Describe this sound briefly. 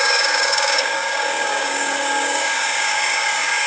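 Sieg SX2P mini mill's spindle motor running with a steady whine while a 3.9 mm twist drill bores a tapping hole into the cast pedestal.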